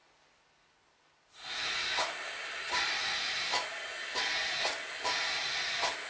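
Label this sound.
ventilator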